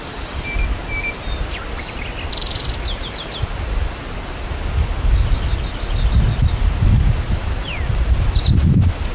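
Wild songbirds chirping in scattered short notes, including a quick trill about two and a half seconds in, over a low, gusting rumble of wind on the microphone that swells near the end.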